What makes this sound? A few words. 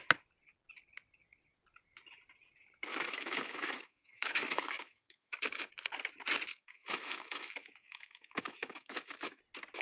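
dry leaves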